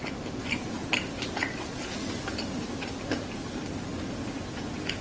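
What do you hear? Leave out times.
Close-miked chewing of a Burger King burger: irregular soft wet clicks and smacks of the mouth, with a steady low hum underneath.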